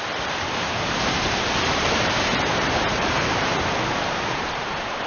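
Steady rushing noise of wind and sea, swelling gently in the middle and easing off again.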